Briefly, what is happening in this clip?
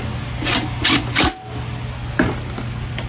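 Sharp metallic clicks and clinks of hand tools and driver bits being handled on a wooden work table, a cordless impact driver's bit among them.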